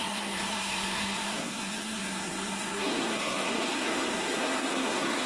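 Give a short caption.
Xiaomi Mijia 1C and Mi Robot Vacuum Mop P robot vacuums running in turn at different suction settings: a steady rush of fan noise with a faint hum.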